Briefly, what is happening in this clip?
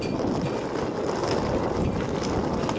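Hard wheels of a rolling suitcase rattling and rumbling steadily over rough asphalt, with small clicks from bumps in the pavement.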